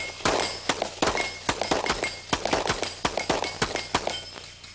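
A fast string of pistol shots, about two a second, fired at steel falling plates, mixed with the short metallic clang of hits on the steel.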